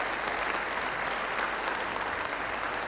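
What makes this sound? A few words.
applause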